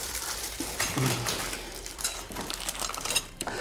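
Plastic wrapping crinkling and rustling in dense, crisp crackles as a fiberglass cowl is lifted and unwrapped from its bag.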